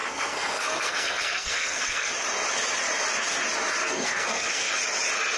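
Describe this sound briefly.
Hand-held electric air blower running at full speed, blowing dust out of an open power amplifier's chassis.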